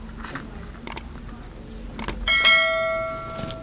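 A single bell-like metallic ring struck about two and a half seconds in, with several pitches that die away over about a second and a half, after a few faint clicks.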